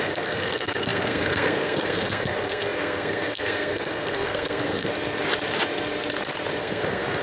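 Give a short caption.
Cotton swab wet with rubbing alcohol scrubbing the motor of a small HO scale brass locomotive: faint, irregular scratching with light clicks.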